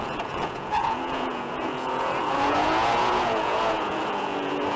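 BMW E36 325i's straight-six engine heard from inside the rally car: the revs dip about a second in, then climb under hard acceleration from about two seconds on, over loud road and tyre noise.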